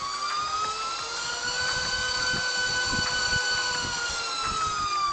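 HGLRC Aeolus 2306.5 2550KV brushless motor spinning a 5-inch Ethix Watermelon S3 three-blade prop on a thrust stand during a throttle ramp. Its whine rises in pitch over about two seconds, holds at full throttle, then starts to fall near the end as the throttle comes back down.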